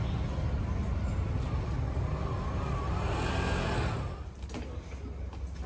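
A motor vehicle going by in street traffic: a low engine and tyre rumble whose pitch rises and falls. It drops away suddenly about four seconds in, leaving quieter street sound.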